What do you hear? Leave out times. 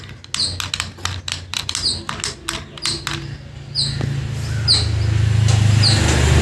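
Small plastic toy cars running on a concrete floor.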